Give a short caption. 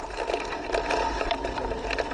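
Mountain bike riding fast down a dirt singletrack: tyres rumbling over the ground, with constant rattling and knocking from the bike and the camera mount over roots and bumps, and wind rumbling on the microphone.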